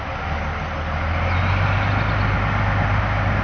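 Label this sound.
diesel locomotive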